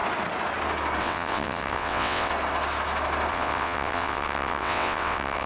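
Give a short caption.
Heil front-load garbage truck on an Autocar ACX chassis with a compressed-natural-gas engine, running steadily as it manoeuvres at a dumpster.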